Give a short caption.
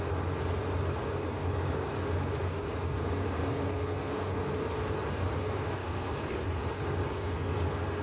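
Hillman Super Minx cruising at a steady speed, heard from inside the cabin: the four-cylinder engine's steady low drone, a constant hum above it, and the rush of tyres and wind.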